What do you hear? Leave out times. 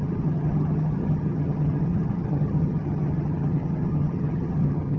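Steady low rumble of a Boeing 787-9's cabin in cruise flight: engine and airflow noise, even and unchanging, with most of its weight low down.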